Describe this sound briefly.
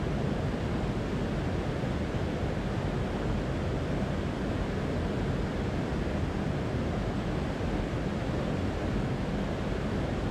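Rushing mountain stream, water running fast over rocks in a steady, loud rush.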